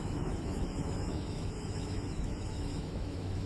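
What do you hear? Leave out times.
Kobelco SK380HD hydraulic excavator's diesel engine running steadily with a low hum as the machine digs into the rock face and swings its loaded bucket.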